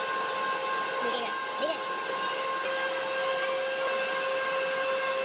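Metal-turning lathe running steadily with a hum made of several steady tones. About three seconds in, one tone grows stronger as the boring bar cuts into the tin bronze workpiece.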